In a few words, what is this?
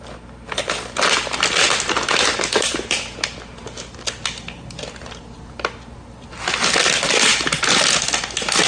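plastic bag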